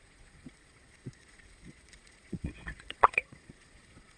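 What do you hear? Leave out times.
Underwater ambience.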